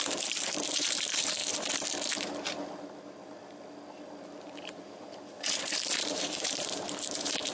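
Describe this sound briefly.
Plastic toy packaging being crinkled and torn open by hand, in three bursts with short pauses between.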